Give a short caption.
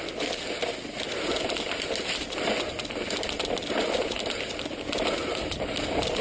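Mountain bikes riding a rough dirt trail, heard through a camera riding along on one of them: tyres on dirt with a steady clatter of small rattles and knocks, over a low rumble of wind on the microphone.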